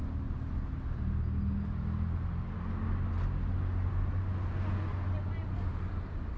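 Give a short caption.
Street traffic.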